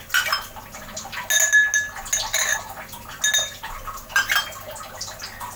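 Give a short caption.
A metal spoon clinking and tapping against glass tumblers while chocolate syrup is spooned down their insides: short ringing clinks at irregular intervals.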